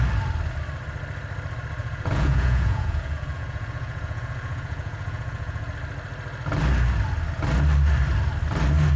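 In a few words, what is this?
scooter engine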